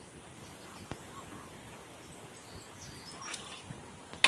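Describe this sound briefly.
Small birds chirping in short, high, falling calls over a steady outdoor background hiss, with about seven sharp knocks scattered through, the loudest in the latter half.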